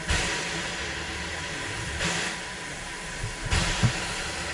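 Steam locomotive standing at the platform, hissing steadily, with louder gusts of steam about every one and a half to two seconds.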